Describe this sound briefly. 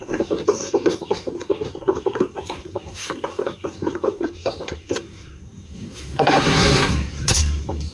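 Quick irregular clicks and ticks of a screwdriver fastening the plastic control panel on a Swan F16 electric sprayer tank, after a sharp knock as the panel snaps into place.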